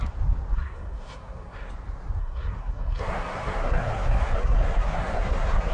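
Short, scattered bird calls of the waterfowl kind over a low rumble of wind on the microphone. About three seconds in, this gives way abruptly to a louder, steady rush of wind noise.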